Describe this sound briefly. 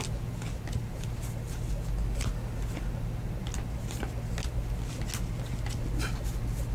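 Trading cards being handled and flipped through one by one: scattered light clicks and slides of card stock at irregular moments, over a steady low hum.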